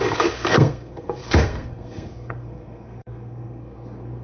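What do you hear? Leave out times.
Red onion pressed through a press-down vegetable chopper's grid blade.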